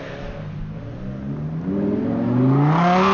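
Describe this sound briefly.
A car's engine and exhaust under hard acceleration.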